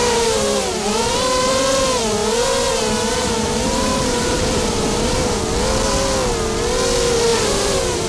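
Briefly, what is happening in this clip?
FPV racing miniquad's brushless motors and propellers whining, the pitch constantly rising and falling as the throttle is worked during freestyle flying.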